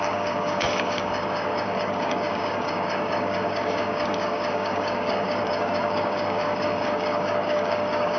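Steady mechanical hum of room background noise, with a single sharp click about a second in.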